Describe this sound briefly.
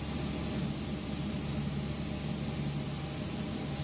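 Automatic furniture spray-painting machine running: a steady, loud mechanical hum with a continuous hiss of the spray gun atomizing lacquer.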